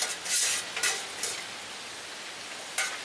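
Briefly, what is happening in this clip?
A metal spatula scraping and clinking against a cast-iron Dutch oven as browned chicken pieces are shifted in it, over a faint steady sizzle.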